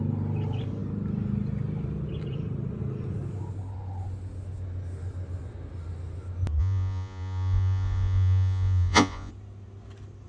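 A Hults axe with a rosewood handle chopping once into a wooden stump near the end: a single sharp thud with a short ring. Before it, a steady low rumble that swells for a couple of seconds just ahead of the strike.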